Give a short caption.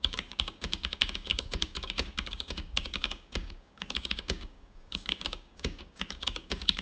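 Typing on an IKBC full-size mechanical keyboard with Cherry MX Brown switches: a fast, continuous run of key clacks.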